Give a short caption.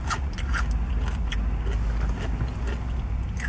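Close-up eating sounds: tortilla chips crunching and a burrito being chewed, with scattered sharp crunches and crackles, over a steady low rumble.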